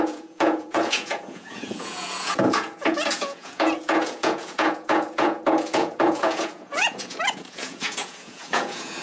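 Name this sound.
sledgehammer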